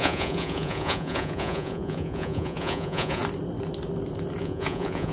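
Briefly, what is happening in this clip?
Plastic zip-top bag crinkling and crackling as raw chicken pieces and a dry seasoned coating are handled and shaken inside it, with a steady low hum underneath.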